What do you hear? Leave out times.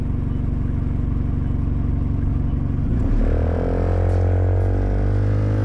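Bus diesel engine heard from inside the upper deck.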